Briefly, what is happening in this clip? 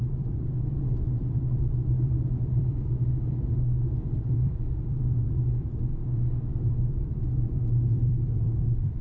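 A car travelling at highway speed, heard from inside.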